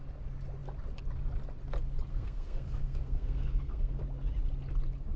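Small fishing boat on choppy water: a steady low rumble with a constant low hum, and a few sharp clicks.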